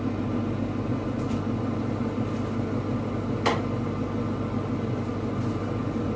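Steady machine hum of a fan or kitchen appliance, with a single sharp click about three and a half seconds in.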